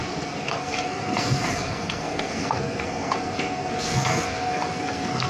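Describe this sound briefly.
Automatic capsule filling and sealing machine running.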